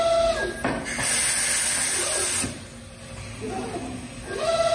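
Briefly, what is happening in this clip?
Komo Fusion 512 five-axis CNC router's axis drives whining through two rapid moves.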